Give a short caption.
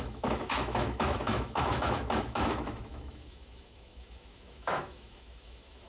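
A utensil stirring, scraping and tapping in a frying pan of garlic cooking in butter and olive oil.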